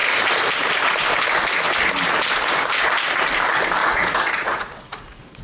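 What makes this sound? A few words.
applause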